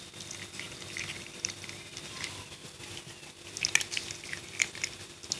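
Cats crunching dry kibble: faint, irregular crunches and clicks, with a louder cluster about three and a half to four and a half seconds in.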